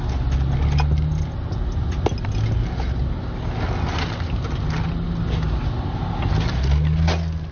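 Metallic clicks and clinks of a hydraulic floor jack being worked under the front of a car, over a low hum.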